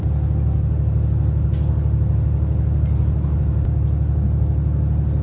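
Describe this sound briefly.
Passenger train running, heard on board.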